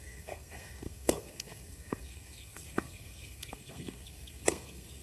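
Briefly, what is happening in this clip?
Tennis balls struck with racquets in a fed drill.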